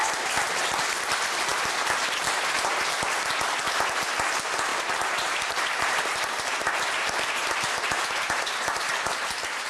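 A crowd applauding steadily, dying away near the end.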